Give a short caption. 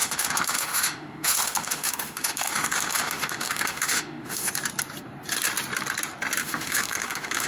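Aluminium foil crinkling and crackling as it is pressed and crimped by hand around the rim of a glass custard cup, in spells with brief pauses.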